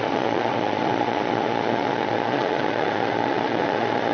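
DynaTrap XL (DT2000XLP) insect trap's electric fan running steadily: an even rushing noise with a low, steady hum underneath.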